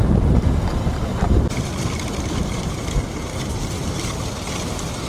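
Heavy wind buffeting on the microphone of a fast-moving motorcycle, over the vehicle's running noise. About one and a half seconds in, the gusts drop away suddenly to a steadier, thinner hiss.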